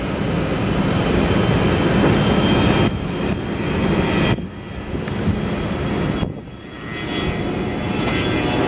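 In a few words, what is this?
jet engine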